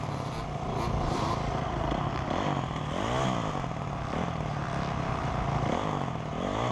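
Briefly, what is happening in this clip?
Dirt bike engine revving hard in repeated rising and falling bursts as the bike is worked over a stack of logs.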